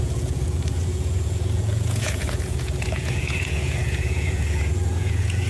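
Spinning reel being cranked as a fish is brought in: a thin, wavering whir that rises and falls at a regular pace, starting about two and a half seconds in, with a few sharp clicks just before. A steady low rumble lies under it all.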